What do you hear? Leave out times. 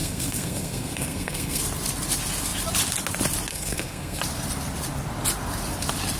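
Two small dogs play-fighting and scampering through dry leaf litter: scuffling and rustling with many scattered sharp crackles, and low indistinct voice-like sounds.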